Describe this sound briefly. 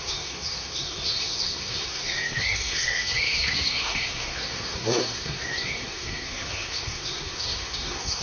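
Outdoor ambience with small birds chirping and singing on and off, and a couple of sharp knocks.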